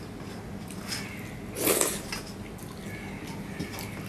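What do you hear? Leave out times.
A person eating by hand from a steel plate: wet, squishy mouthfuls and chewing, with fingers working moist rice and dal on the plate.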